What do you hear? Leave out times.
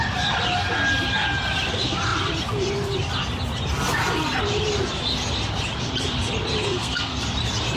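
A mix of poultry calls.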